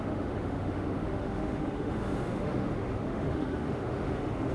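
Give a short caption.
Steady road and engine noise inside a moving car's cabin.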